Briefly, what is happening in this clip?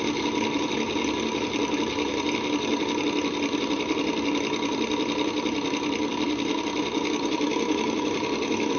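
Small two-piston Stirling engine with a propeller running with a steady, rapid clattering. The clatter is the slapping of loose-fitting internal parts, which the owner suspects of causing friction inside.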